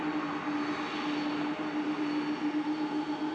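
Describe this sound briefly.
McDonnell Douglas MD-11F freighter's three Pratt & Whitney PW4000 turbofans whining at taxi power as it turns onto the runway. It is a steady whine of several tones that grows steadily louder as the jet swings to face.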